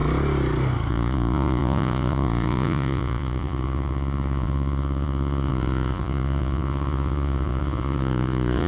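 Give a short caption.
KTM 525 XC quad's single-cylinder four-stroke engine running under load off-road, revving up and down with the throttle.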